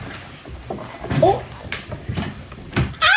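A woman's short 'Oh', then near the end a loud, high-pitched 'Ah!' that rises and falls in pitch, over scattered light knocks and shuffling of people leaving their chairs at a wooden table.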